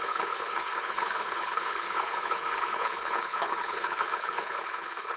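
A 3 kW electric kettle heating water: a steady hiss, with one brief click about three seconds in. The sound fades away near the end.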